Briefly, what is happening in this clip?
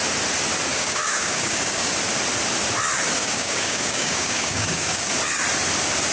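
Steady rain falling on dense vegetation, a continuous even hiss.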